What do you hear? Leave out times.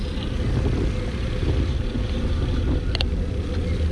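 Steady low rumble of wind and road noise on a microphone riding along with a moving bicycle.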